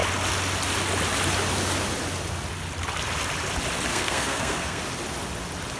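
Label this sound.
lake waves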